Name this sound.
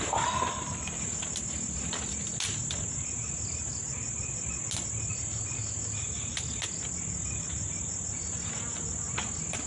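insects, firewood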